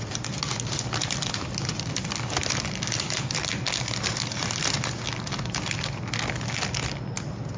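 Clear plastic kit bag crinkling and crackling as grey plastic sprues inside it are handled, with irregular crackles that ease off about six and a half seconds in.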